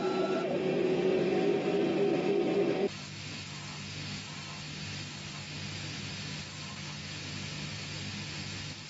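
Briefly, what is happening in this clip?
Light clicks and taps as G10 handle scales are handled on a wooden bench.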